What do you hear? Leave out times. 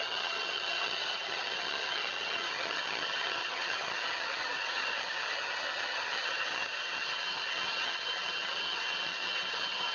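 Heavy electric power drill running steadily against the grout of a tile mosaic to scour off grout film, its motor whine wavering slightly under load.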